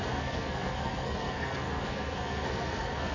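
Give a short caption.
Diesel locomotive hauling a passenger train, its engine and the wheels on the rails making a steady rumble.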